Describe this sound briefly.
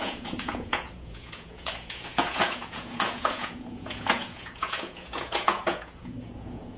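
Plastic packaging of frozen kunafa dough crinkling and rustling as a knife slits it open and the plastic tray is pulled out.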